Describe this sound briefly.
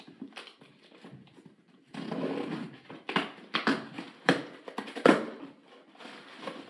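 Plastic packaging being handled and opened: rustling and crinkling in irregular bursts.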